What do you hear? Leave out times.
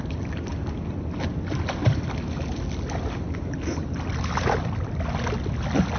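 Pool water splashing and sloshing as a young child swims.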